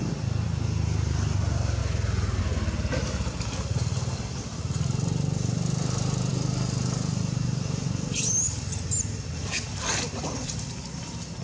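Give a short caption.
Low rumble of a passing motor vehicle that swells and fades.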